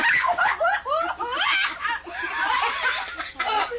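High-pitched laughter, broken into quick short peals with brief pauses.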